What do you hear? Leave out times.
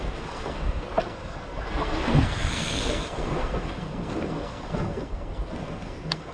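Wind buffeting the microphone and sea water washing around a small boat.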